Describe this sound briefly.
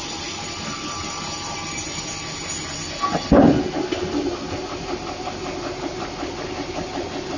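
STW log band saw running and ripping a large red meranti log, a steady machine drone with a fast, even pulsing.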